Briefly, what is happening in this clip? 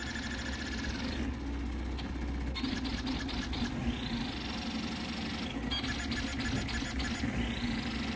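Vz235 CoreXY 3D printer's stepper motors whining as the print head races back and forth at very high speed and 50k acceleration.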